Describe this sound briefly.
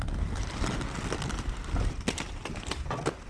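Inline skates rolling on concrete with a steady low rumble, and several sharp knocks and scrapes of skates on the ground and ledge.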